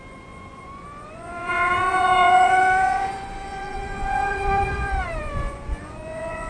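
Zeta Z84 flying wing's electric motor and propeller whining in flight, a high multi-note whine that rises in pitch and grows louder about one and a half seconds in, holds, then drops in pitch about five and a half seconds in.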